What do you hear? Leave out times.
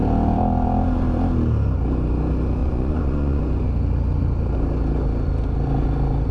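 Dual-sport motorcycle engine running while riding.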